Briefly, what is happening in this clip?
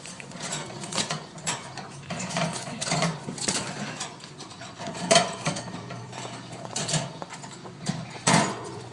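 Irregular light clicks, taps and scratchy rustles from a wire parakeet cage.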